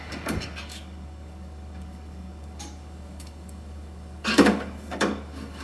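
A screwdriver working the top-cover screw out of a metal espresso machine panel: a click and a few small ticks, a quiet stretch, then sharp metallic scraping and clatter about four and a half seconds in. A faint steady low hum lies underneath.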